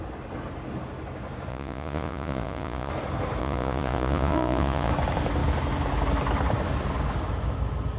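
Locomotive passing on the main line, its engine and wheels rumbling louder as it draws closer, with a short blast on its horn about halfway through.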